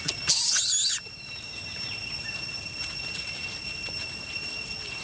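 Infant macaque giving a short, high-pitched squealing cry with wavering pitch about half a second in, lasting under a second. A steady high thin whine continues behind it.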